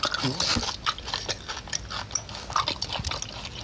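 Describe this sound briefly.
A person chewing and biting into crispy, chewy braised pork, with irregular crunches and wet mouth clicks.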